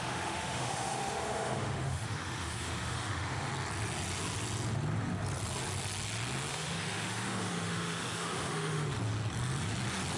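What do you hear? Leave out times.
Unmuffled engines of full-size demolition derby cars running and revving, their open exhaust pipes jutting up through the hoods. The pitch rises and falls several times as the cars drive and push. A few sharp bangs come through, from cars slamming into each other.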